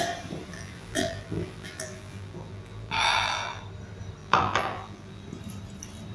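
A person drinking water from a glass: a few gulps, a breathy exhale a little past two and a half seconds in, then the glass set down on the table with a sharp clink about halfway through.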